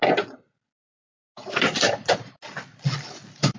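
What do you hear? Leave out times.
Paper instruction booklets rustling and hard plastic model-kit sprues being handled on a table: a string of light clicks and clatters of plastic.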